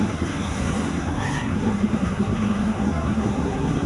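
Steady engine and road noise of a small utility vehicle, heard from inside its cab while it is under way.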